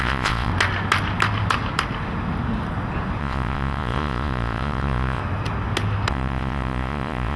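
Hand claps, about four a second for the first two seconds, then a steady low rumble of background outdoor noise.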